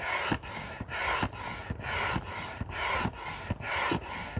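Upright hand pump inflating an inflatable kayak: rhythmic whooshes of air, about two a second, as the handle is worked up and down.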